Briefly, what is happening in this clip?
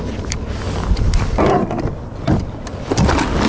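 Plastic tackle box being handled, opened and rummaged through.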